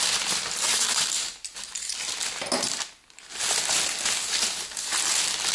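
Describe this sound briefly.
Plastic mailing bag crinkling and rustling as it is pulled off a cardboard box.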